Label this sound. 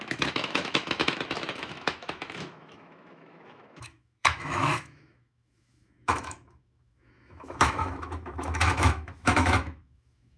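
marbles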